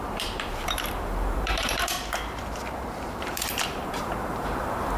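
Ratchet of a torque wrench set to 20 N·m clicking as a spark plug is tightened, in several short runs of sharp metallic clicks.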